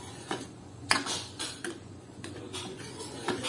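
Irregular light clicks and knocks of a ladle against a wok while the simmering soup is stirred.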